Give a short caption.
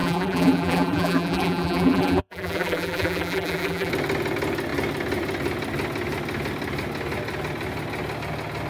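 Sonalika DI 745 III tractor's diesel engine running steadily while hauling a heavily loaded trailer.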